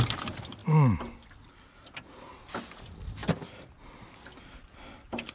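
A man's short exclamation, falling in pitch, about a second in. Then scattered light knocks and clicks as a landed flounder is handled in a landing net and with a hand tool inside a metal jon boat.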